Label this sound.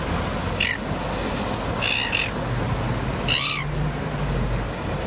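gull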